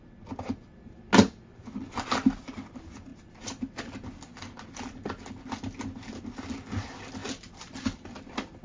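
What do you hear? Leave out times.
Trading card packs and their cardboard box being handled and opened: wrapper crinkling and tearing with irregular rustles and clicks.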